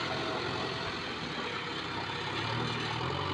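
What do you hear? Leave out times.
JCB backhoe loader's diesel engine running while it works its front loader bucket.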